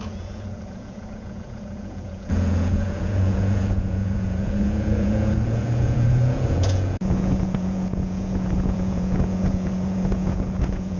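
Fishing boat's outboard motor running, opening up about two and a half seconds in with a rising engine note as the boat gets under way, then running steadily at speed.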